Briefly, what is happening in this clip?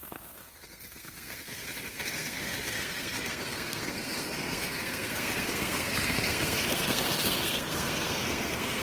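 An anar (flower-pot fountain firework) burning, its spray of sparks making a loud, steady rushing hiss.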